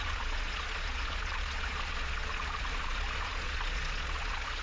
Weißwasser, Germany - Water pump 8
Water needs to be constantly pumped from the ground around the mine area to prevent flooding. Along this road there is a pump every 100 meters or so.